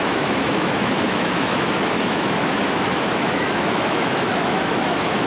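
Whitewater rapids rushing steadily: a continuous, even sound of churning river water with no breaks or distinct splashes.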